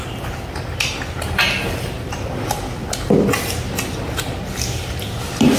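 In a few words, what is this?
knocks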